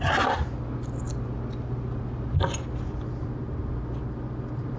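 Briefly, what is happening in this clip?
Tools and wires being handled and set down on a workbench.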